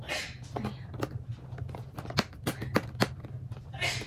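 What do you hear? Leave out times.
Cardboard gift box handled while fingernails pick at its taped seal: irregular sharp clicks and taps of fingers on card.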